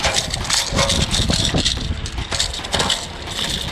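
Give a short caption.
Wind rumbling on the microphone over lapping water, with scattered knocks and rattles as a hooked spotted seatrout is lifted from the water and swung onto the wooden dock.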